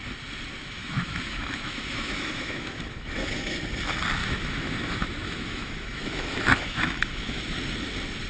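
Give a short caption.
Snowboard edges sliding and scraping over packed snow, a steady hiss that swells and fades with the turns.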